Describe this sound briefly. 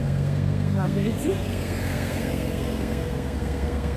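Steady rumble of city road traffic, cars and motorbikes running along a busy multi-lane road.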